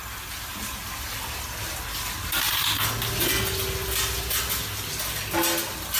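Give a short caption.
Water running and splashing in a large steel dye vat as it is filled from a hose and cloth is handled in it.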